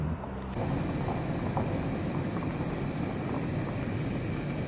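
Steady hiss of a hose-fed camping gas stove burner running under a stovetop moka pot, starting suddenly about a second in.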